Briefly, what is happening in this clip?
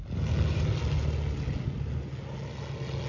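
Piston-engined aerobatic propeller planes flying a display overhead, the engine drone rising and falling in pitch as they pass and turn.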